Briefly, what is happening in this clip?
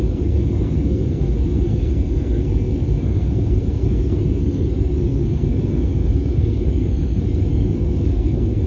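Steady low rumble of engine and airflow heard inside a jet airliner's cabin in flight.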